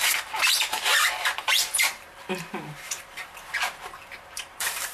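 Close-up chewing of a mouthful of orange chicken and chow mein: wet smacking and clicking mouth sounds, most of them in the first two seconds. A short hummed murmur about two and a half seconds in, and a few more smacks near the end.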